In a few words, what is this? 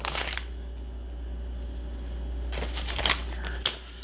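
plastic bag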